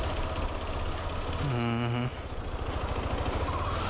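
KTM 390 Adventure's single-cylinder engine running at low speed as the motorcycle rolls slowly across beach sand, a steady low rumble. A voice speaks briefly about halfway through.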